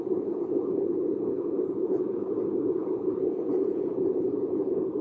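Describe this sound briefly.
Gas burner of a homemade melting furnace running with a steady, loud rushing noise.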